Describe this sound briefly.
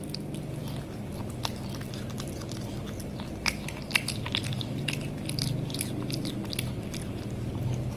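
A cat biting and chewing raw chicken breast, with sharp clicking bites in two bouts.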